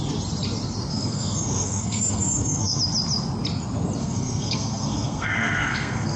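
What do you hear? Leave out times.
Small songbirds singing throughout, with many short high trills and runs repeating.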